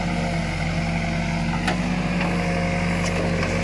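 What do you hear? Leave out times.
JCB 3DX backhoe loader's diesel engine running steadily as it digs, its pitch stepping up and down a few times. A handful of short sharp knocks and clanks are scattered through.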